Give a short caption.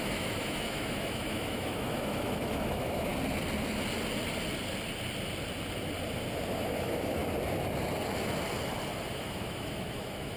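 Vehicles in a procession driving past one after another.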